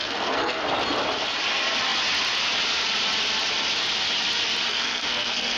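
Old circular sawmill running, its large head saw and top saw working a log on the carriage: a loud, steady hissing noise.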